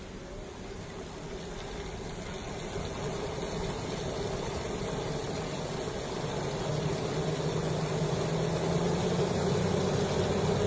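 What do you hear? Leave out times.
Homemade Pelton wheel turbine in a washing-machine tub housing coming up to speed under its water jet.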